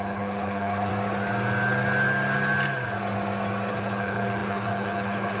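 Electric stand mixer running steadily, its dough hook turning through dry flour in a glass bowl: a constant motor hum with a higher whine. This is the dry-mixing stage of a bread dough, before any liquid goes in, so the motor is under light load.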